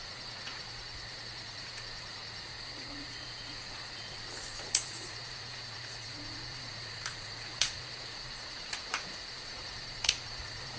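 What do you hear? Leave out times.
Insects chirring steadily in a high, even tone.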